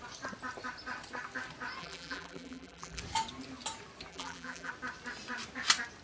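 Birds, likely village fowl, calling in quick runs of short repeated calls, several a second, broken by scattered sharp clicks, the loudest about five and a half seconds in.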